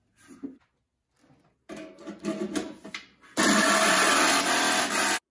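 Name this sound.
jigsaw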